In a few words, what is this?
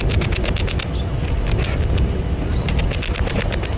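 animal call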